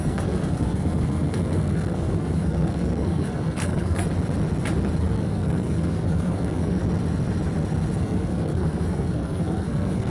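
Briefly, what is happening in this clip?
Boeing 777-200ER jet engines and airframe heard from inside the cabin during the takeoff roll.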